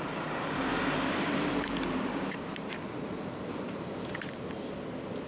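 A road vehicle passing nearby over steady street noise, its low hum swelling about a second in and fading by about three seconds. A few sharp light clicks come in the middle and once more later on.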